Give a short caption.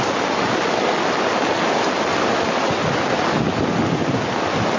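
Steady rain falling on tree foliage, an even hiss with no breaks.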